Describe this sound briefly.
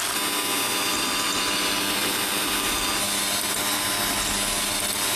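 A few clinks and knocks.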